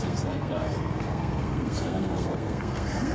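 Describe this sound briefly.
A steady low drone, like an engine running at a distance, with faint voices talking.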